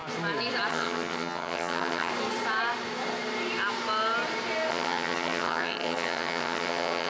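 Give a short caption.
Voices talking, with a steady low hum running underneath.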